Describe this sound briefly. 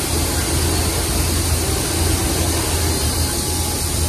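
Mazak QTN-200 CNC turning center running a program.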